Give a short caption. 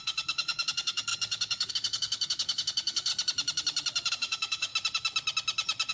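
Oriental dollarbird calling.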